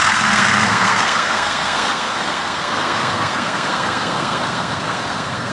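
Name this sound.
wind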